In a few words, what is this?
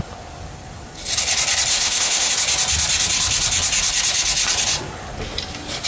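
sandpaper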